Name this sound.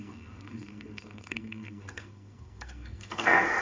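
model locomotive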